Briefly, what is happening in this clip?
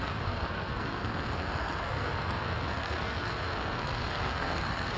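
RS-25 liquid-hydrogen/liquid-oxygen rocket engine firing at steady thrust, mid-way through a long hot-fire test: a steady, unbroken rushing noise with no change in level.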